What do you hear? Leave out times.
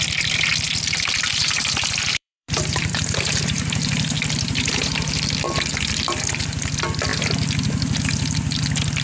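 Meatballs deep-frying in hot oil in an aluminium wok: dense, steady sizzling and crackling of the oil.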